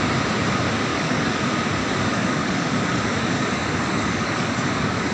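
Heavy rain falling steadily, an even downpour with no break.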